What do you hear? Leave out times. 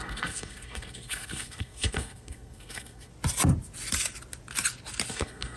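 Baseball trading cards flipped one by one through a hand-held stack, the card stock giving a run of light flicks and snaps.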